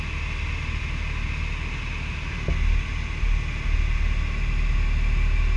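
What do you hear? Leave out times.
Steady drone of a light plane's piston engine and propeller heard inside the cabin.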